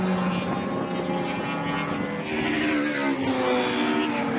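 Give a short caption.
Several racing touring cars running hard on a circuit and passing by, their engine notes climbing and falling through the gears and dropping in pitch as they go past.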